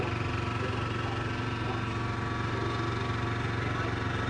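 Domestic cat purring steadily.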